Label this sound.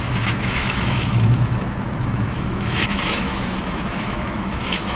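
sushi mat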